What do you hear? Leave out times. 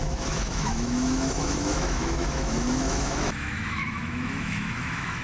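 Drift car engine revving hard in repeated rising pulls while the tyres skid and squeal.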